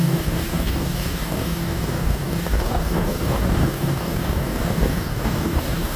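Motorboat engine running steadily under way, a constant drone, with wind on the microphone.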